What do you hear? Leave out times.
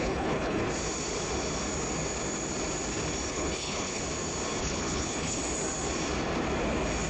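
Prague metro train running between stations, heard from inside a packed car: a steady loud rumble of wheels and running gear.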